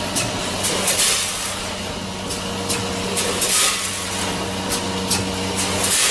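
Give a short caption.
Packaging line of a multihead weigher and vertical bagging machine running.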